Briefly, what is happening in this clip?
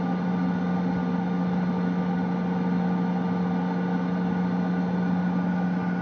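Cabin noise inside a Bombardier CRJ-200 rolling on the ground after touchdown. Its two rear-mounted General Electric CF34 turbofans give a steady hum and whine of several held tones over an even rush of air.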